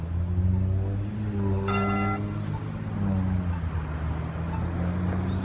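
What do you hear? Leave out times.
City street traffic at an intersection: a steady low engine rumble.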